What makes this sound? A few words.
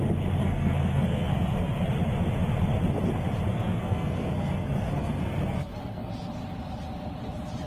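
car engine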